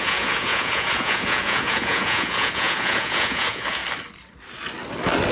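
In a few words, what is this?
cereal pouring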